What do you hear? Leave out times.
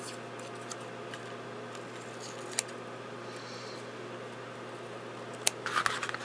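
Small scissors snipping a tiny leaf out of green paper: a few faint, isolated snips over a low steady hum.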